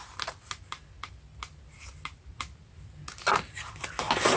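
Paper being handled: light scattered ticks and rustles, a sharper crackle about three and a half seconds in, then a louder patch of paper rustling near the end.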